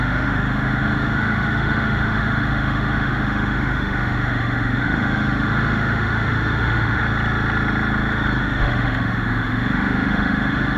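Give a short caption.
A 4x4 quad's (ATV's) engine running as it drives at low speed, a steady hum with small changes in revs.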